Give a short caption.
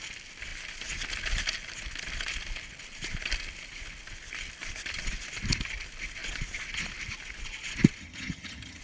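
Mountain bike descending a rocky gravel trail at speed: tyres crunching over loose stones, with the bike clattering and knocking over bumps.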